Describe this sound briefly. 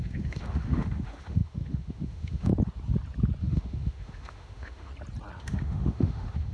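Paddle strokes of a one-person inflatable kayak.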